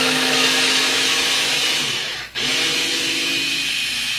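Multilaser Home H0063 4.8 V cordless screwdriver running in reverse, its small motor and gearbox whining as it backs a screw out of a wooden block. The whine breaks off briefly about halfway through, then starts again.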